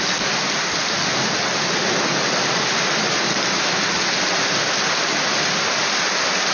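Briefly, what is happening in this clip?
Heavy rain falling steadily onto a flooded street, with a few sharper drop ticks.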